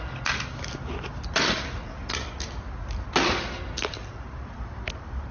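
A hammer striking a basketball hoop's clear backboard about six times in sharp, separate blows, two of them much louder, knocking pieces off the already cracked board.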